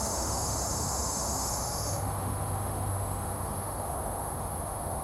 Xuefu St., Hukou Township - Next to the bamboo forest
Next to the bamboo forest, Cicada cry, Close to the highway
Zoom H2n MS+XY